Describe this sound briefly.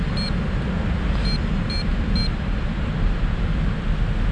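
Wind rushing over the microphone of a paraglider in flight, with short high beeps every so often, single or in quick groups of two to four, from a flight variometer signalling lift.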